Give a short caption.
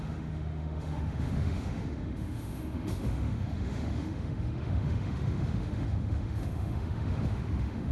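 Double-stack intermodal container train rolling past: a steady low rumble and rattle of the well cars, with wheels clacking over the rail joints and a brief high wheel squeal now and then.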